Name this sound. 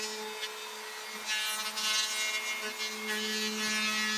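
router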